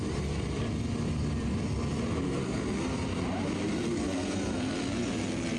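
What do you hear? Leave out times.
Several motocross motorcycle engines running and revving together, a loud dense drone with pitches that rise and fall.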